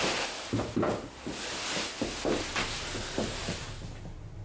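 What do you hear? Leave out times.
A trophy being handled and set onto a wooden shelf: a run of light knocks and clunks over rustling.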